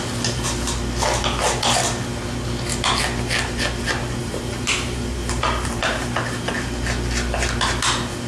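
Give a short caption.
A small knife and gloved hands working a mule deer cape while the ears, lips and nose are turned, making irregular small clicks and scrapes.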